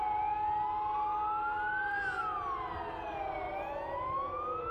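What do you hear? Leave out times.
Several sirens sounding together for W-hour, the Warsaw Uprising anniversary commemoration.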